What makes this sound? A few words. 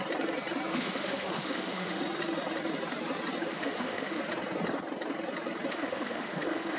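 mechanical hum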